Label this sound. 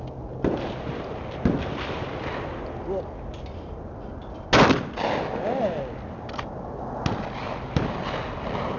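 shotgun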